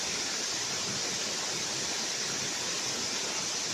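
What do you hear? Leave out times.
Waterfall cascading over rocks: a steady, unbroken rush of falling water with a bright hiss.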